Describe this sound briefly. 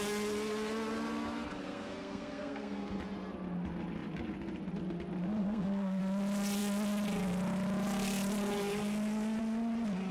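DTM racing cars' V8 engines running loud at high revs as several pass close by in succession, the engine notes stepping and gliding in pitch with the throttle, with a louder rush as each car goes past.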